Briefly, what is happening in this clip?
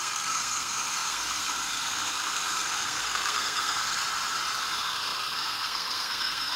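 Small model railway service vehicle running on its track: its small electric motor gives a steady whir and high whine, with a light rattle of wheels on the rails.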